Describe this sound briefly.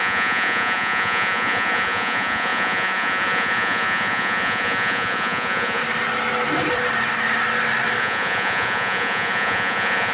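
A 7.5 HP high-pressure air compressor running steadily, a constant mechanical hum with a steady underlying tone.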